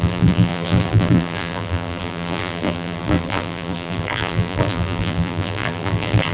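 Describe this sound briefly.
Hands working a thin, oiled sheet of flour-and-water dough on a wooden table: irregular soft pats and taps with small sticky clicks, a few sharper knocks among them.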